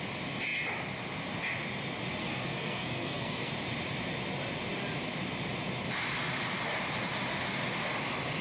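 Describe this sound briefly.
Industrial machinery running with a steady, loud noise.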